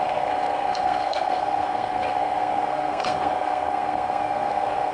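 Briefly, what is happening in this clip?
Fried chicken being torn apart by hand and chewed: faint tearing and mouth sounds with a few sharp clicks, over a steady hum.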